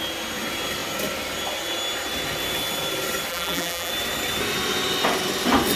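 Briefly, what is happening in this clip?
Electric hand mixer (Krups) running steadily at speed, its twin beaters whipping egg whites into a foam.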